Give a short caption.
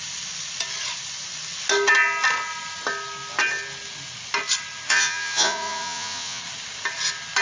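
A metal spatula knocks and scrapes against a metal wok in a stir-fry, each knock ringing briefly, many times over.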